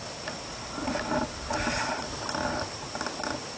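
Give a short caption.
Insects calling steadily in the background, a constant high tone.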